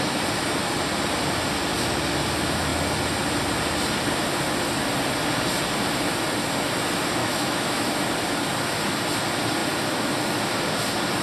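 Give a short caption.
Compressed-air paint spray gun hissing steadily as it sprays a car's body.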